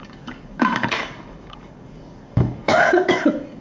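A woman coughing after a drink of water: a short cough about a second in, then two louder coughs close together near the end.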